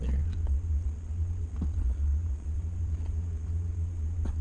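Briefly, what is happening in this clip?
Steady low hum throughout.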